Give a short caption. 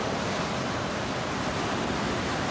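Ocean surf breaking on a sandy beach and washing up the shore.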